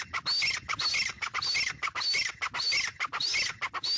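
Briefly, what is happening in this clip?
Grey francolin calling.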